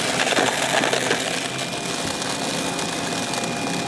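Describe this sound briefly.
Shark Navigator upright vacuum running on carpet with its brushroll spinning: a steady motor hum with a high whine, broken several times by crunching and rattling as it sucks up scattered small debris.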